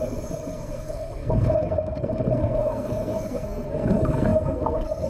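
Underwater scuba sound: exhaled bubbles from divers' regulators gurgling in bursts, about a second in and again past the middle, over a steady hum.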